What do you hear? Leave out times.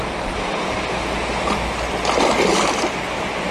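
Steady wind noise on the microphone over open lake water, broken by a few short rustles and knocks.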